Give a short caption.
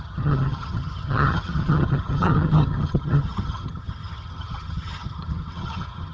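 Legs wading through shallow river water, sloshing and splashing in uneven surges with each stride, with wind rumbling on the microphone underneath.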